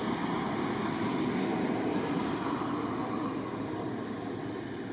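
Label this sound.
engine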